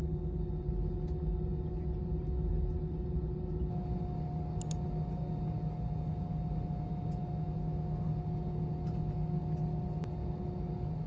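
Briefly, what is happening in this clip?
Airliner jet engines heard from a seat inside the cabin around take-off: a loud, steady rumble with a steady low hum and fainter higher hums.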